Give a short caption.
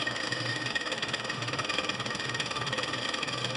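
Continental RFCT455 frost-free refrigerator's evaporator fan running with a steady, fast whirring rattle, as if it were catching on something. Ice is building up around it because the control board is not running the defrost cycle.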